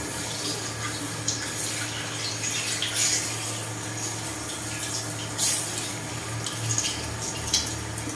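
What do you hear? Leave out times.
Water running from a handheld shower sprayer over a head of hair into a shampoo basin, with irregular splashes and drips as the hair is rinsed.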